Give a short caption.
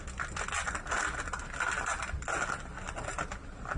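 Cardboard box and plastic pack wrapper handled and torn open.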